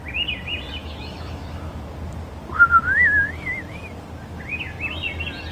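A thrush singing three flute-like whistled phrases that spiral upward in pitch. The middle phrase, about two and a half seconds in, is the loudest and lowest.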